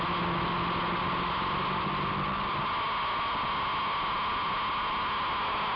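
Loud, steady rush of wind and road noise from a vehicle running at speed, with an engine drone underneath that fades about halfway through.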